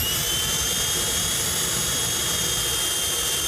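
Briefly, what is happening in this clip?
Twin electric ducted fans of a Freewing F-22 Raptor model jet spooling up to throttle: a quick rising whine that settles into a steady high whine.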